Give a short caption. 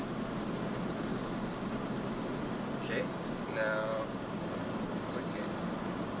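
Steady road and engine noise inside the cabin of a moving 2009 Chevy, with a low hum underneath.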